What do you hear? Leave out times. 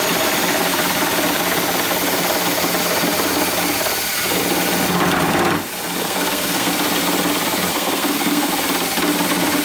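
Bosch jigsaw running and cutting through thick Douglas fir, a steady saw noise.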